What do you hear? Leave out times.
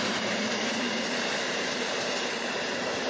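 Steam locomotive passing with its train of wooden passenger carriages.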